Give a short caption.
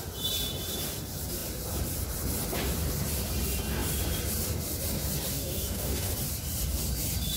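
Chalkboard eraser rubbing across a chalkboard in many quick back-and-forth strokes, wiping off chalk writing; faint.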